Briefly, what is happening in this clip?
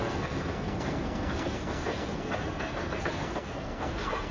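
Freight cars of a Norfolk Southern train (covered hoppers, boxcars and tank cars) rolling past at close range, a steady loud rumble with the wheels clacking over the rails.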